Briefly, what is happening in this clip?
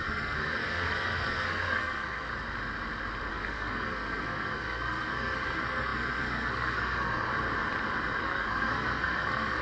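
Vehicle driving noise: steady engine and road noise that grows gradually louder.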